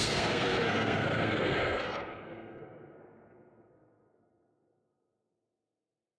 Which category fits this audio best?
Sound effects > Animals